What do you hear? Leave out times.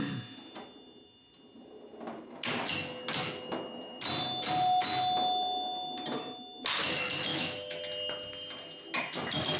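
1976 Gottlieb Surf Champ electromechanical pinball machine in play: its scoring chimes ring out several times over rapid mechanical clicking and clacking.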